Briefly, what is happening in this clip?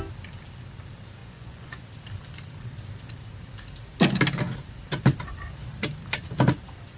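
Sharp knocks and clatter of fishing gear in a wooden boat while a giant freshwater prawn is being landed.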